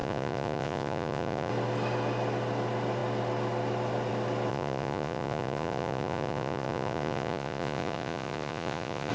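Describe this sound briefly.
Fans of a running desktop PC, the Zalman CNPS9500 LED CPU cooler fan among them, giving a steady hum with a low drone and several steady tones.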